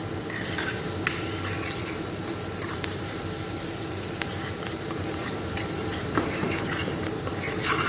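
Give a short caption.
Diced onions sizzling in butter in a stainless steel pan, sautéed to soften without browning, with a metal spoon clicking and scraping against the pan as they are stirred.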